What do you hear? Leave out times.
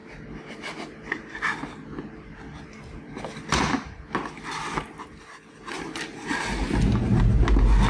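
Scattered clicks, taps and knocks of hand-soldered LED display boards and their wires being handled and moved on a table, over a faint steady hum.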